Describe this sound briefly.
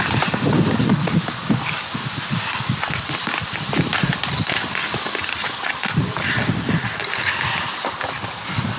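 Hands handling white peat: scooping it from a metal tray and crumbling and pressing it into a plant pot. Scattered clicks and crackles run throughout.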